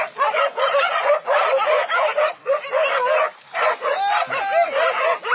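A pack of hunting dogs barking and yelping rapidly as they bay a wild boar, about four barks a second with a brief lull about three and a half seconds in.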